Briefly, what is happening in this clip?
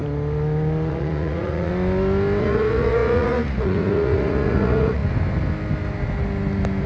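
Motorcycle engine running under way, its pitch climbing as it accelerates and dropping sharply at several gear changes, with low wind rumble throughout.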